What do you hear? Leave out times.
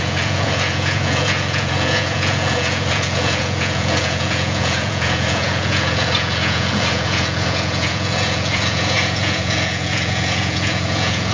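A heavy machinery engine running steadily at an unchanging speed: a deep, even drone with a rough, noisy edge.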